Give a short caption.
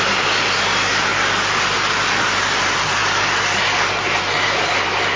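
Heljan Class 58 model diesel locomotive and its wagons running on the layout's track, a steady whirring rumble of motor and wheels on rail.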